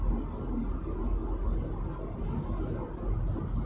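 Steady low rumble of road and engine noise inside the cabin of a moving vehicle.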